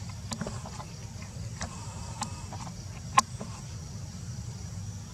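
Outdoor background: a steady low rumble and a faint steady high hiss, with scattered short clicks, the sharpest and loudest about three and a half seconds in.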